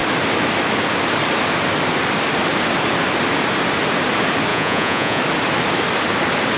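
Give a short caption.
Rushing water of a mountain headwater stream: a constant, even hiss with no change in level.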